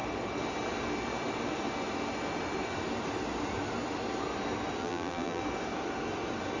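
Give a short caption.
A steady mechanical drone with a few constant humming tones running through it, unchanging throughout.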